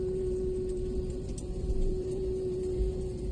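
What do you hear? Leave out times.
Cabin noise of an Airbus A320-family jet on its landing roll just after touchdown, spoilers up: a loud, steady low rumble with a constant hum, gradually getting quieter as the aircraft slows.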